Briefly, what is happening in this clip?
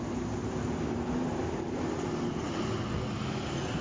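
Outdoor traffic noise: the engines of passing heavy vehicles run steadily with slowly shifting low tones.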